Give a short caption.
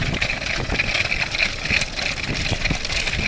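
A motor vehicle's engine running steadily, with wind rumbling on the microphone, as it travels just ahead of a pair of trotting bullocks pulling a racing cart.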